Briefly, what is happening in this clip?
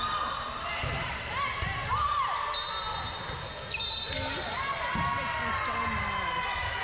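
Indoor volleyball rally: the ball struck and landing again and again, sneakers squeaking on the hardwood floor, and players and spectators calling out throughout, all echoing in the gym.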